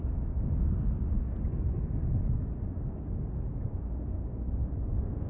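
Wind buffeting the camera microphone: a steady low rumble that swells and eases.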